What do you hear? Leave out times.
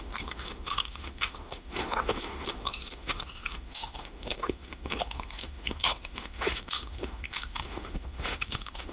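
Bubblegum being chewed, with many irregular sharp clicks and smacks throughout.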